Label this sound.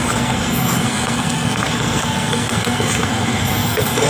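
clutch cable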